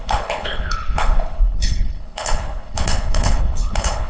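Sharp clicks of a computer mouse and keyboard, singly and in quick pairs, about a dozen in all, made while selecting and welding vertices in 3D modelling software.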